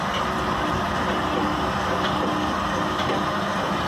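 Travel trailer's electric stabilizer jack motor running steadily as the jack retracts. It stops right at the end.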